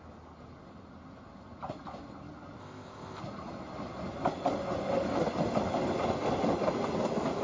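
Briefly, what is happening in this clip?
Shinano Railway 115 series three-car electric multiple unit running through the station. A steady low hum comes first.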